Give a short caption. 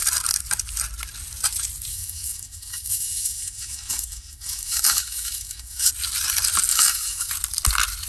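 Small screwdriver scraping and grinding as it turns tiny screws out of a grimy plastic model-car chassis, in short gritty bursts with sharp clicks among them.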